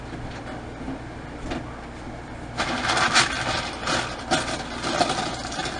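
Irregular rustling and scraping of hands-on kitchen food prep close to the microphone, starting about two and a half seconds in after a quiet stretch of steady room hum.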